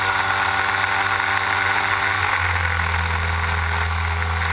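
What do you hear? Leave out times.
Desert Aircraft DA-150 twin-cylinder two-stroke gasoline engine of a large model aerobatic plane in flight, propeller running, over the rush of air past the on-board camera. The engine note shifts several times with throttle.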